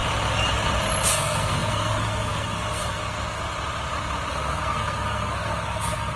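A school bus's diesel engine running steadily as the bus creeps forward at low speed, with a short, loud hiss of air from its air brakes about half a second in and fainter hisses later.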